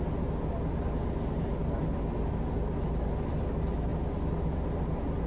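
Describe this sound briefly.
Steady engine and road rumble inside the cabin of a MAN Lion's City G articulated diesel city bus under way.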